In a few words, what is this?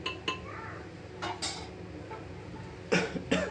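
spoon and pot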